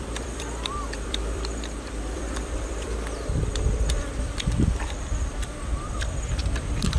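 Steady high-pitched insect trilling in the background, with scattered sharp clicks and smacks of eating as roasted duck is chewed and pulled apart by hand.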